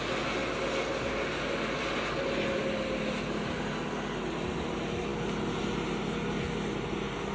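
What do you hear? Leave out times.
Diesel engine of a truck-mounted crane running steadily while it holds a sailboat in lifting slings, a continuous even drone.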